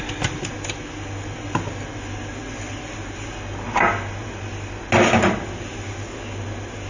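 Kitchenware handled on a granite countertop: a few light clicks, then two sharp knocks about a second apart as a mug is set down, over a low steady hum.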